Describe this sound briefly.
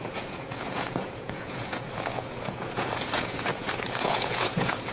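Bubble wrap crinkling as it is handled and unwrapped by hand, with a few sharp clicks among the irregular crackle.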